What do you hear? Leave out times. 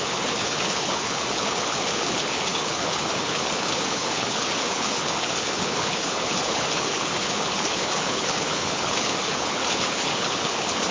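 A steady, even rain-like hiss that never changes in level, with no separate strokes or knocks standing out.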